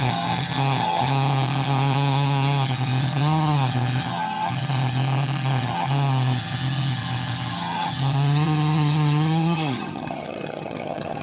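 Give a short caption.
Two-stroke chainsaw cutting through a log, its engine pitch dipping and recovering as the chain loads in the wood.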